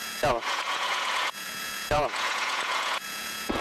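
Hissing static on the light plane's radio and intercom audio, with a few thin high steady tones in it, cutting in and out in blocks while the engine idles underneath. It fits a radio link that keeps breaking up.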